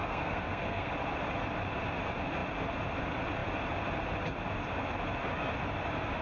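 Steady rushing airflow and engine drone inside the KC-135 Stratotanker's boom operator pod in flight, while the tanker refuels an F-22 through its boom.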